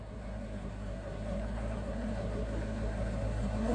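A car engine idling steadily, getting louder near the end.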